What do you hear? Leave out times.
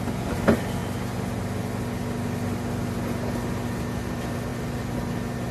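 A steady, low machine hum.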